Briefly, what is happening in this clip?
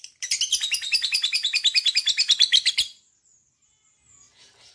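Lovebird singing its long chattering 'ngekek'.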